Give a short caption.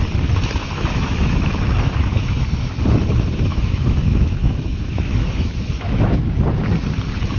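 Wind rushing over the camera's microphone at speed, mixed with the rumble of a Yeti SB150 mountain bike's tyres and frame on a rough dirt trail during a fast downhill run.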